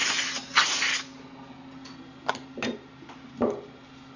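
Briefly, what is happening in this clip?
Two short blasts of compressed air from an air-hose blow gun in quick succession, blowing loose sanding grit off the turned birch between sanding grits. A few knocks follow as things are handled.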